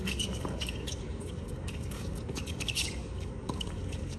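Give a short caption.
Tennis ball being hit back and forth by rackets during a doubles rally on a hard court: a series of sharp pops.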